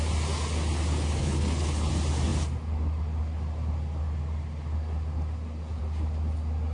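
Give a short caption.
Pressure washer running.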